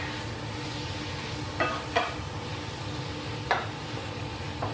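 Thin strips of beef sizzling as they brown in a skillet, stirred with a wooden spoon that knocks against the pan about four times.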